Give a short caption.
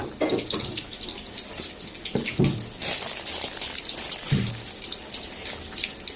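A steady hiss like running water or sizzling throughout, overlaid by clicks and rustles of banana-leaf food wrappers being handled.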